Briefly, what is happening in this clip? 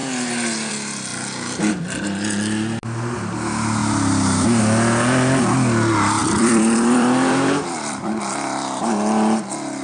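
Historic rally car's engine driven hard at full throttle, its pitch climbing through the gears and dropping back again and again.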